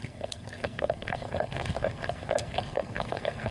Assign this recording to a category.
Sound effects > Human sounds and actions